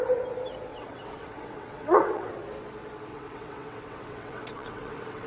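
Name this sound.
dog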